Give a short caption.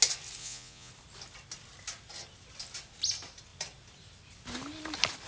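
Wire-mesh live cage trap clinking and rattling as it is handled and set, in scattered bursts.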